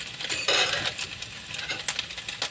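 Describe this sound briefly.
Metal spatula and fork stirring and scraping flaked sardines in a nonstick frying pan on a gas flame, with a light sizzle and scattered sharp clicks of the utensils against the pan.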